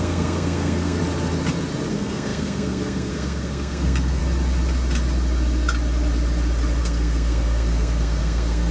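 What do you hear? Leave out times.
Engine and road noise heard inside the cabin of a moving vehicle: a steady low drone.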